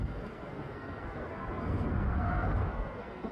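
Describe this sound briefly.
Wind buffeting the microphone in gusts, with three strong deep surges, over the steady distant rumble of a twin-engine jet airliner's engines as it moves along the runway.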